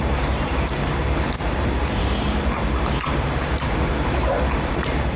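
Eating by hand: fingers mixing rice on stainless steel plates and chewing, heard as scattered faint clicks with a few sharper ticks, over a low steady hum.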